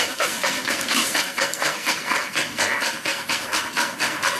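Mother dog panting rapidly and steadily, about four to five quick breaths a second, a day after whelping.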